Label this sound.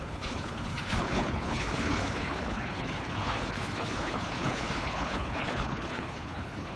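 ship collision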